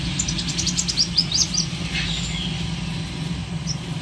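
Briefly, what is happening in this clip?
Small birds chirping.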